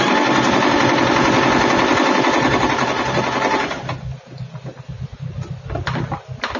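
Singer 3232 sewing machine running, sewing a straight stitch with a rapid, even stitching rhythm that stops about three and a half seconds in. A few light clicks follow near the end.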